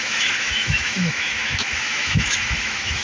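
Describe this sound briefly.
Scattered light clicks, taps and rustles of hands handling small plastic folding phone stands and a cardboard box.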